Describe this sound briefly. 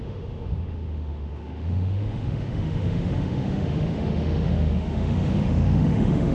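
Range Rover Sport's supercharged 5.0-litre V8 driving through deep sand under throttle.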